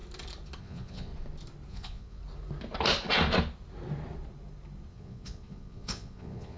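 Small clicks, scrapes and crinkles of hands working at a laptop's battery connector: insulating tape being peeled back and a plastic pry tool set against the connector, with a louder rustle about three seconds in.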